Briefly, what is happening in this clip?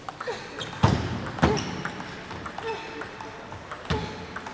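Table tennis ball clicking off bats and the table in quick runs of hits, in two rallies.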